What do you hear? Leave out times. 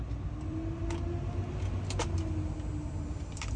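Scissors handled and snipping at packaging, heard as scattered sharp clicks at irregular intervals over a steady low hum.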